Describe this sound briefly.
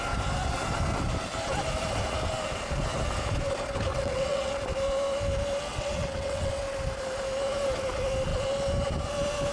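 Electric dirt bike being ridden off-road: the motor's steady whine drifts a little up and down with speed over a low rumbling noise.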